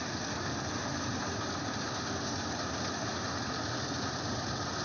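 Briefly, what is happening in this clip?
Balkar combine harvester running steadily while it cuts rice. Its engine and machinery make a dense, even drone threaded with several steady whining tones.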